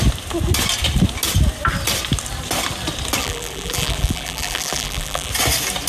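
Hand digging tool working sand and stones: sharp clinks at an even pace, about three strikes every two seconds.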